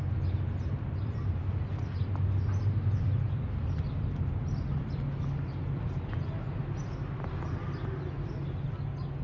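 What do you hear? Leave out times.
Kittens crunching dry cat food: a busy run of small, crisp clicks over a steady low rumble.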